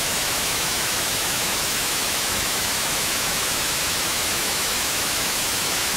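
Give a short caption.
Loud, steady hiss of static, even and unbroken, with no speech coming through: a fault in the audio track, where the recorded sound has been replaced by noise.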